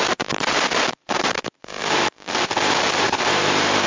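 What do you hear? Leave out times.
Steady hiss with a buzzing hum from an analog FPV video link's audio channel.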